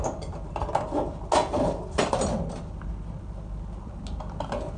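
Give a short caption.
Hand tin snips cutting thin galvanized steel sheet: irregular crunching clicks as the blades close.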